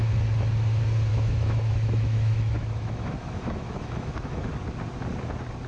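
Yamaha 115 outboard motor running with the boat under way: a steady low hum over wind buffeting the microphone and water rushing in the wake. About three seconds in the engine hum drops back, leaving mostly wind and water noise.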